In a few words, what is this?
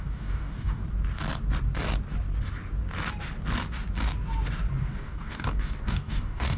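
scissors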